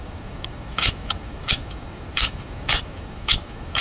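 Harley-Davidson Zippo lighter's flint wheel struck about seven times in quick succession, starting about a second in, giving short sharp clicks. The lighter is out of fluid, so it throws sparks but does not light.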